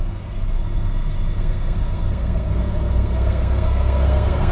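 Volkswagen Crafter van's diesel engine idling, heard from inside the cab as a steady low rumble. Near the end a heavier vehicle's rumble swells in.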